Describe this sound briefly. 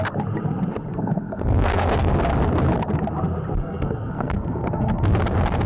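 Scuba regulator breathing heard through an underwater camera housing.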